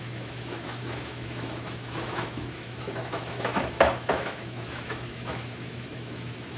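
Clatter and crinkle of a foil-lined metal baking pan with a wire rack being handled on the stovetop, a run of knocks with the sharpest one about four seconds in, over a steady low hum.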